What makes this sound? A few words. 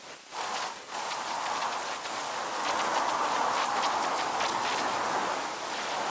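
river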